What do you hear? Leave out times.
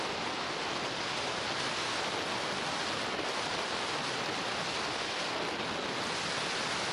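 Steady rushing wind noise buffeting an action camera's microphone as a mountain bike is ridden fast down an enduro race stage.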